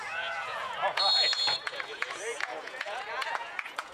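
Referee's whistle, one short shrill blast about a second in, over spectators' voices chattering and calling out.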